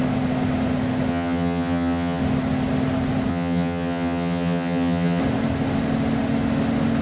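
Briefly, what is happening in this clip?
Cabin sound of a 1998 Orion V transit bus under way: its Detroit Diesel Series 50 four-cylinder diesel and Allison B400R automatic transmission running as a loud, steady drone, with a humming tone that shifts up and down in pitch a few times.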